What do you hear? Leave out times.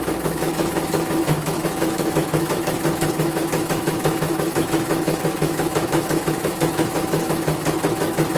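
CNY portable computerized embroidery machine running, stitching a design as the hoop is driven about.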